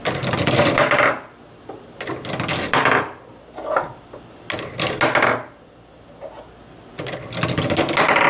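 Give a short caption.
Plastic K'nex balls rolling along a K'nex track and clattering down through the plastic levers and rods of a K'nex Infinity Switch ball-machine element.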